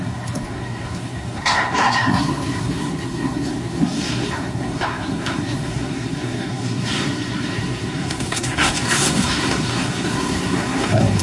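Two small dogs at play: a short whine about one and a half seconds in, then faint scuffling and pawing noises. A low steady drone runs underneath.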